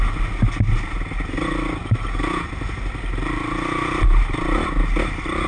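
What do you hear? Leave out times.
Dirt bike engine running steadily on a rough trail ride, picked up by a camera on the rider.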